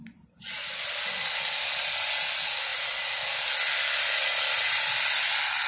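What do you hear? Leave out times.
Makita hedge trimmer running steadily as it trims a shrub.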